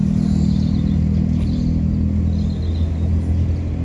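Outdoor ambience: a steady low rumble with a short click just after the start and a few faint high chirps.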